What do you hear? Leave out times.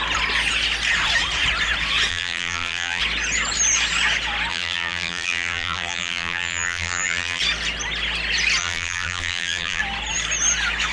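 Birds calling and chirping in a dense, continuous chorus, with squawks and higher chirps scattered through it.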